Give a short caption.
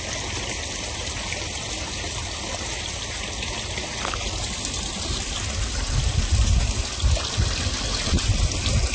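Water trickling steadily in a garden koi pond.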